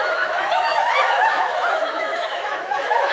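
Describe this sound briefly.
Several voices laughing together, overlapping, thin and lacking low end as if played through a phone's small speaker.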